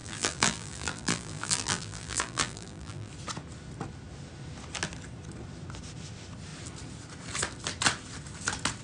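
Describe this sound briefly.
A deck of tarot cards being shuffled by hand: irregular runs of short card snaps and slaps, with lulls between runs.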